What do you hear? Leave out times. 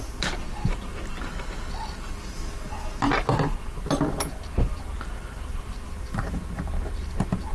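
Small metal antenna parts and wire handled by hand: scattered sharp clicks and light metallic clinks.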